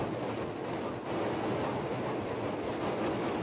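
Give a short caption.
Thousands of hand drums played at once in a mass drum circle, blending into a dense rumbling wash of strikes with no single beat standing out.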